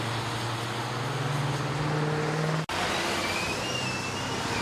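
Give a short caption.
Cars, including supercars, driving on a rain-soaked road: a steady hiss of tyres through spray, with engines rising and falling as they pass. The sound changes abruptly at a few cuts.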